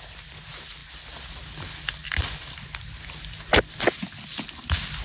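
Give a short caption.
Footsteps through a green wheat field, the stalks rustling and brushing close by, with several sharp crunches.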